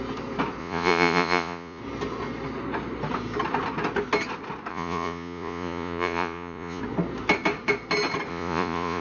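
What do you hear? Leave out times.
Hydraulic rock breaker on a JCB 220 excavator hammering rock in continuous rapid blows over the excavator's running diesel engine. Several louder metallic clanks ring out now and then.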